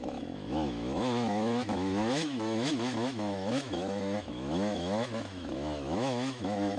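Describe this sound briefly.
KTM 85 SX two-stroke dirt-bike engine being ridden, revved up and dropped back again and again in quick throttle bursts.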